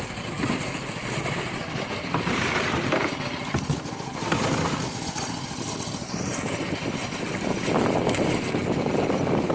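Fishing boat's engine running, under a steady rush of wind and sea noise that grows a little louder near the end.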